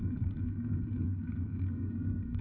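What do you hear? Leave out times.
Steady rumble of a bicycle being ridden, picked up by a camera on the bike: wind on the microphone and tyre noise on a wet paved path, with scattered small clicks and rattles.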